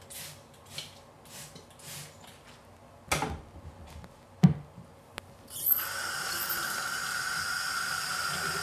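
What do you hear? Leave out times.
Rinsing a plastic calf-feeding bottle at a utility sink: a few faint squirts from a trigger spray bottle of dilute bleach and a couple of knocks.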